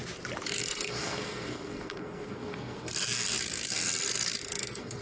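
Fly reel's click-and-pawl drag ratcheting in two bursts, a short one about a second in and a longer one of about two seconds from about three seconds in, while a hooked brown trout is being played on the line.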